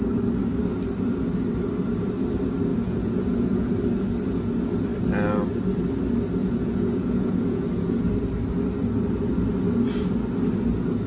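A steady low machine drone, like a fan or heater running, with no change in pitch or level.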